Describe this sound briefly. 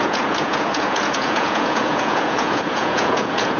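Steady road and wind noise from a moving vehicle, with a fast, even clatter of clicks running through it.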